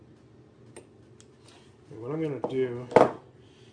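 A short stretch of low voice, then one sharp metallic clack just past the three-second mark as a hand tool is set down on the amp's metal chassis or the workbench, over a steady low background hum.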